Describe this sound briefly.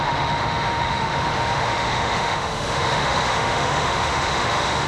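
A heavy engine running steadily, a low drone with a constant whine over it.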